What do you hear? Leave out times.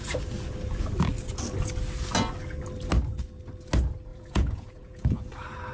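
Scattered sharp knocks and thumps, about eight of them, over a faint steady hum: fish and gear being handled on a fishing boat.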